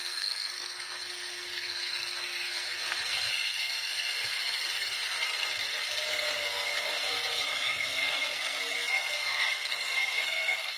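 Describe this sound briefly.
Electric angle grinder starting up.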